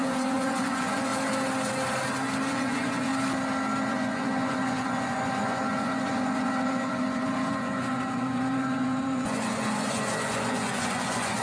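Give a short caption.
New Holland FR500 self-propelled forage harvester running under load while chopping standing maize, with a Fendt tractor running alongside; a steady, loud machine drone with several held humming tones.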